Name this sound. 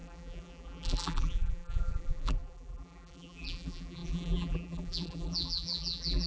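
bird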